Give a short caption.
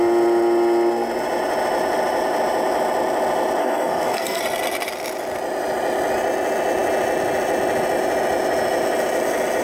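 A scale RC Cat 966 wheel loader model running steadily with a mechanical hum.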